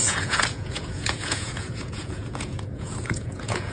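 Paper bills and the plastic sleeves of a ring binder being handled: faint rustling and crinkling with scattered soft clicks, a little louder just at the start.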